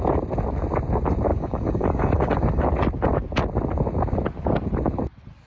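Strong wind buffeting the microphone: a loud, rumbling, gusty roar that stops abruptly near the end.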